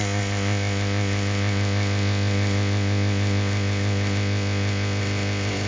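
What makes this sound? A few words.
mains hum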